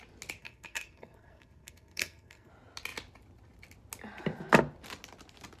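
Scissors snipping and cracking through snow crab leg shells: a string of sharp, irregular clicks and snaps, loudest about four and a half seconds in.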